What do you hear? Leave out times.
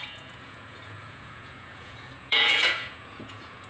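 Dry penne pasta poured from a steel bowl into a steel pot of water, rattling in.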